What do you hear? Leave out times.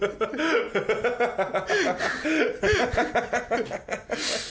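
Men laughing.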